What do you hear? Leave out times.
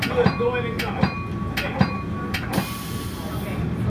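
Metra commuter train heard from its cab car while running, with a steady low hum and a string of regular sharp clicks from the wheels over the rails.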